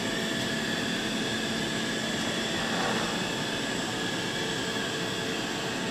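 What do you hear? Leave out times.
Foundry casting machine running through its cycle.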